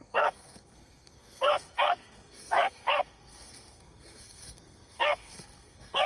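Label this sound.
dog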